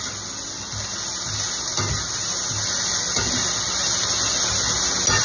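Diced red onions sizzling in hot oil in a frying pan, the sizzle slowly growing louder. Near the end the spatula knocks sharply against the pan four times in quick succession.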